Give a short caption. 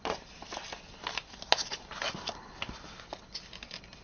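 Paper banknotes being handled: light, irregular rustling and crinkling of bills as cash is pulled out and tucked away.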